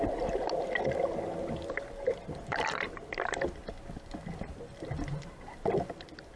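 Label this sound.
underwater splash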